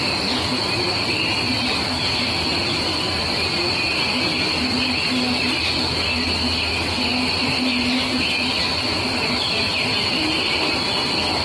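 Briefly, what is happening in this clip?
Steady chorus of chirping insects: a continuous high trill with a busier chirring layer beneath it.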